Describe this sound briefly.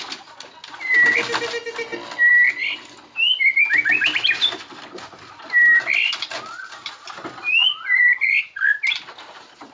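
Nias white-rumped shama singing: a series of loud whistled phrases and quick rising trills.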